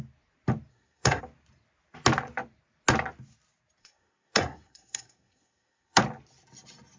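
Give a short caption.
Cleaver and knife chopping and cutting raw lamb legs on a wooden cutting board.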